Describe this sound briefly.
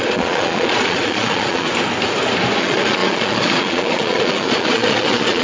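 Model trains running on the layout's track: a continuous rattling whir of small wheels over rail joints with electric motor hum.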